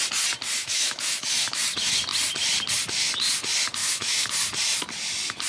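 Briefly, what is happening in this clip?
Hand air pump inflating an inflatable kayak.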